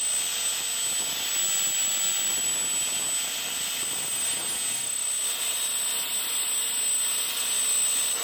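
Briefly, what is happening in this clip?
Small gas turbine engine running with a loud roar and a high steady whine.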